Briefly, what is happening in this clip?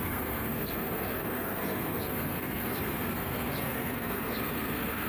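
Airbus A320 jet engines heard from a distance as the airliner touches down and rolls out on the runway: a steady rumble.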